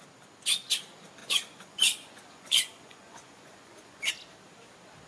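Infant long-tailed macaque squealing: six short, shrill squeals in quick succession, the last one after a pause about four seconds in, as adult females pull it between them.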